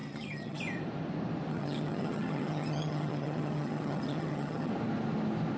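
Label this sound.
birds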